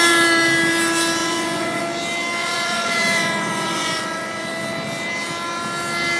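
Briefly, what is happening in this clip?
High-pitched whine of a petrol-engined model helicopter in flight, its engine and rotor pitch wavering slowly up and down as it manoeuvres.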